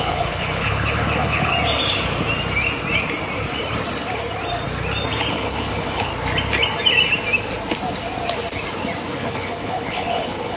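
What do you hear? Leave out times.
Forest birds calling: short high chirps at irregular intervals and other brief calls, over a faint steady outdoor background, with a few sharp clicks.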